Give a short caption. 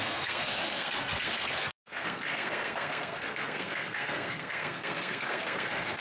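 Hailstorm: hail and rain pelting down on roofs and concrete as a loud, dense clatter of many small impacts.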